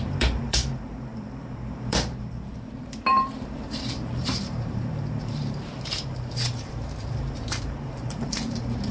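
Scattered sharp metal strikes and knocks, the loudest about two seconds in and one with a brief metallic ring about a second later, then lighter taps: hammering on a microwave oven's transformer to knock the copper winding free of its iron core.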